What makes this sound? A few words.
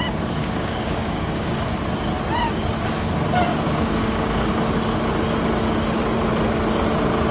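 macaque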